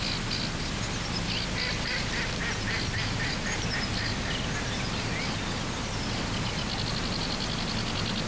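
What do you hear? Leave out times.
Birds singing: short runs of quick, high chattering notes repeated again and again, with a few falling whistles among them.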